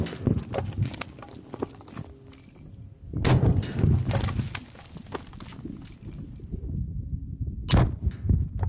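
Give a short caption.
Three booms of a 2-pound tannerite charge exploding.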